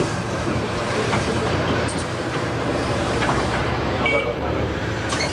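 Kyiv-12.05 trolleybus on the move, heard from inside the driver's cab: a steady low hum with road and traffic noise and a few small clicks.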